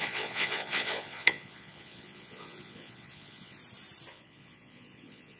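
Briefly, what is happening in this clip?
Metal spatula stirring and scraping bubbling jaggery syrup in a metal pan.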